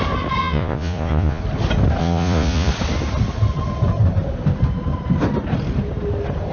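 Matterhorn Bobsleds roller coaster car running along its tubular steel track: a steady low rumble with clicks and rattles from the wheels, and wind on the microphone. A held high-pitched tone sounds over the start and stops about half a second in.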